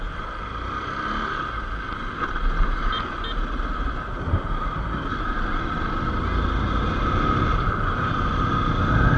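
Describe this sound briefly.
Motorcycle engine running as the bike is ridden, heard from the rider's seat with road noise.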